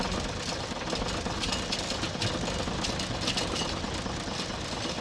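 An old loader's engine idling steadily close by, with irregular light clicks and rattles over the rumble.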